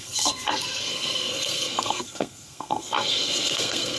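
Wooden rolling pin rolling a paratha out on a board: a string of light, uneven clicks and knocks, about one a second, as the pin moves and taps against the board.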